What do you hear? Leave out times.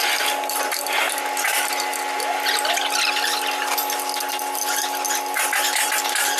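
Ratchet wrench clicking as the oil pan bolts are tightened.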